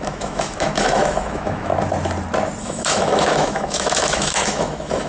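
Clear plastic bag of sausage meat crinkling in the hands as it is squeezed and handled, a run of irregular crackles.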